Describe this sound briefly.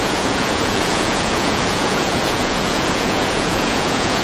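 Fast-flowing floodwater rushing and churning, a steady, even noise of turbulent water with no let-up.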